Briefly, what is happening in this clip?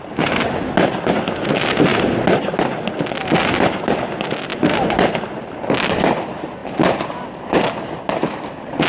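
Fireworks display.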